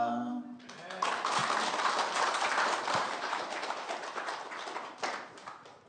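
An a cappella vocal quartet holds and releases its final chord, then the congregation applauds for a few seconds, the clapping thinning out to a few scattered claps near the end.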